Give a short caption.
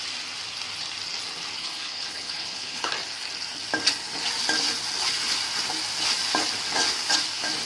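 Chopped onion, carrot and curry leaves with tomato sauce sizzling in hot oil in a metal kadai, a steady hiss.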